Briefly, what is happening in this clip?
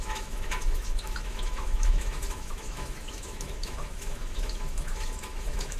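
Summer rainstorm: rain falling steadily, with many separate drops splashing and dripping close by, over a low rumble.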